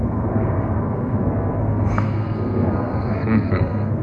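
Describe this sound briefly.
Steady night-time urban background noise: a low hum with a faint engine-like drone.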